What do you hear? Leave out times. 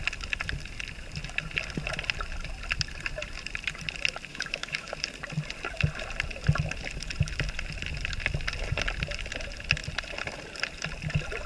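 Underwater reef ambience heard through a submerged camera: muffled water movement and a low rumble, with constant faint crackling clicks.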